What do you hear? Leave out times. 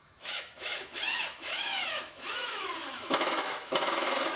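DeWalt cordless drill/driver running into a wooden post.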